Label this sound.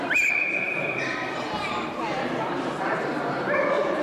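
dog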